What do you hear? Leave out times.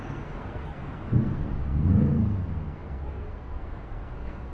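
City street traffic: several cars accelerating past, each a low engine surge that rises and fades.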